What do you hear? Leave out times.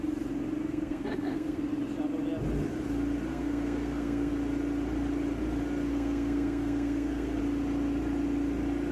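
Senci SC6000i 6 kVA petrol inverter generator running at a steady speed with an even hum.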